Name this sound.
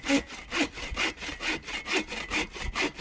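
hand saw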